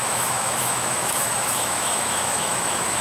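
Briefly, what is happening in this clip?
Steady high-pitched insect drone.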